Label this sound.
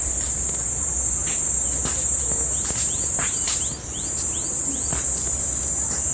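insects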